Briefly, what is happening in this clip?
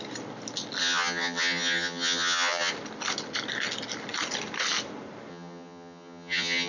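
Thin plastic film crinkling and crackling as it is peeled off a processed cheese slice.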